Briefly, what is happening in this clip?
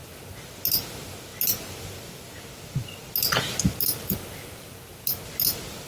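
Computer mouse clicking: about twenty short, sharp clicks at uneven intervals.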